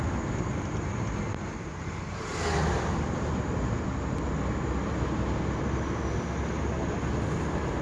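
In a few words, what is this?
car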